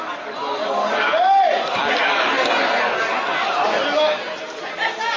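Chatter of many overlapping voices, spectators and players talking and calling out at a small football ground, with one voice calling out louder about one and a half seconds in.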